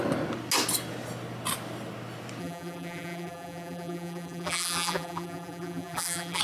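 Full glass mason jars being handled on a wooden tabletop: a few short knocks and clinks, with one longer scrape about four and a half seconds in, over a faint steady low hum.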